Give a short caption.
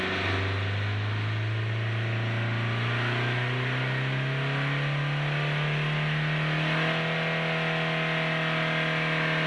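Mahindra Scorpio turbo-diesel engine revved in neutral and held at about 3,000 rpm.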